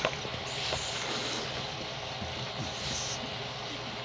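Two bully-breed dogs tussling over a chew antler right at the microphone: a steady noisy mix of breathing, mouthing and rustling, with brief louder hissy puffs about a second in and again around three seconds in.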